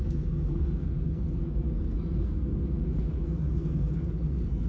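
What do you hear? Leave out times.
Steady low rumble of an Airbus A320 airliner, heard from inside the passenger cabin.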